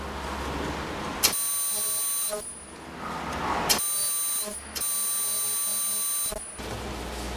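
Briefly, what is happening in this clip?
Ultrasonic sewing machine bonding nonwoven surgical-gown fabric.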